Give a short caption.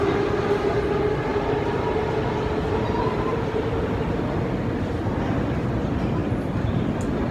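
Metro train accelerating with a rising motor whine over a steady rumble, heard from the station escalator.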